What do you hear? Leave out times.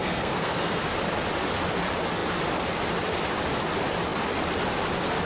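Even, unchanging rush of running water, like a waterfall.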